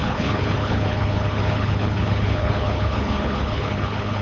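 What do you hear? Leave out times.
Twin MerCruiser 5.0L fuel-injected V8 inboards driving a cabin cruiser under way, heard from the helm with wind rushing past.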